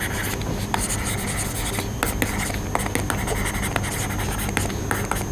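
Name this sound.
stylus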